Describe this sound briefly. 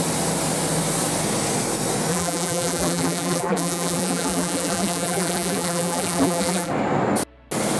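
Gravity-feed spray gun hissing steadily as it sprays paint onto car body panels, a continuous rush of compressed air.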